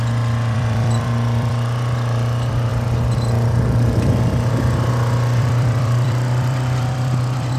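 Vintage tractor engine running steadily while pulling a field implement, a deep even drone that grows a little louder about halfway through as the tractor comes closer.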